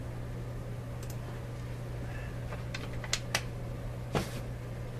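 Scattered light clicks and taps from small parts and tools being handled while working a wire on a clock radio chassis, over a steady low hum.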